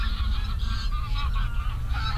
kekerdom, wild gooses
At a harvested field close o the dam. A large group of wild gooses, gathering and flying away.
international ambiences and topographic field recordings